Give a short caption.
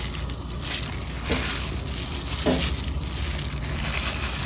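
Water at a rolling boil in a stainless steel stockpot, a steady bubbling hiss, with a few short splashes and knocks as chunks of raw beef are slid in to blanch.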